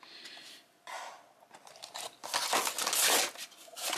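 Cardboard backing of a toy car's blister card being torn open by hand: a few faint rustles, then a loud rip about two and a half seconds in.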